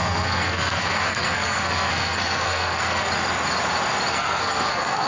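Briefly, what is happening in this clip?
Knife carving and notching a wooden stick on a log round.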